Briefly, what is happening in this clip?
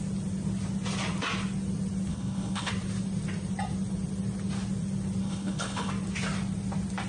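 Scattered kitchen handling noise: light clicks and knocks.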